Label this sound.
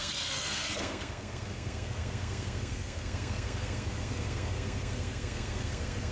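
air tool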